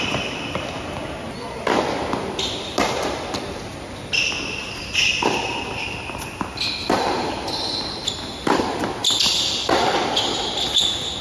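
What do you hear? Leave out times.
Tennis ball being struck by rackets and bouncing on a hard court, a series of sharp, irregular pops, with short high squeals of sneakers on the court surface between them.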